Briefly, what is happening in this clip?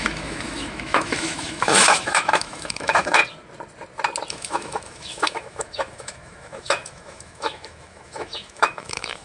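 Sparse clicks and knocks of hand work in the engine bay as a new oil filter is fitted.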